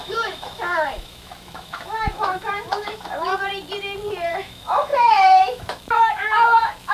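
High-pitched voices of young children talking and babbling, their pitch gliding up and down, with a faint steady high whine underneath.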